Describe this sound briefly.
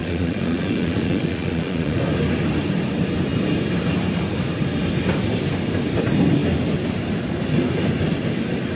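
Freight train approaching, growing steadily louder.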